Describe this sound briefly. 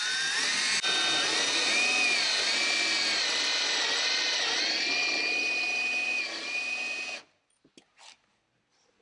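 Cordless drill driving a hole saw through a plastic kayak hatch cover: two long runs of the drill's motor whine.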